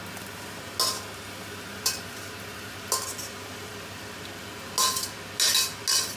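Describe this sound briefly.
Spatula scraping and clinking against a stainless steel wok as stir-fried cabbage is pushed out into a bowl. There are a few separate clinks.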